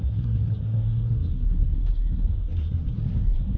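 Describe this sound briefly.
Inside a moving vehicle's cabin: engine and road noise make a steady low rumble, and the engine note rises and falls as the vehicle speeds up and slows in traffic.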